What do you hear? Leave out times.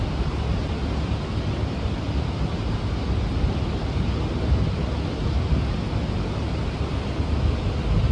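Steady rush of wind across the microphone mixed with sea noise on the deck of a motor yacht under way.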